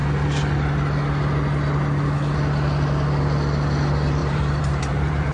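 Airliner cabin noise in flight: a loud, steady drone of engines and airflow with a low hum underneath, cutting off suddenly near the end.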